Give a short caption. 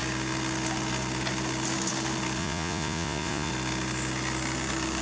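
Kobelco SK50 mini excavator's diesel engine running steadily under hydraulic load while it digs and swings.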